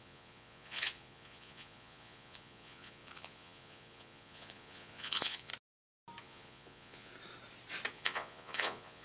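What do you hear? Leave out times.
Small metal tool scraping and clicking in the bolt holes of a Colchester Triumph 2000 lathe's gap piece, digging out packed grime and swarf, with a few sharp scratches.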